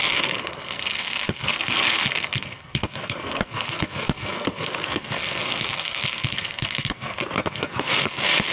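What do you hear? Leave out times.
A 36-shot 25 mm firework barrage firing: a rapid, irregular run of sharp shots and small bursts over a continuous hiss.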